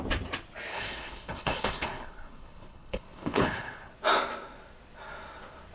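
A young man gasping and breathing hard in several heavy breaths, with rustling of bedding at the start. A single sharp thump about three and a half seconds in is the loudest sound.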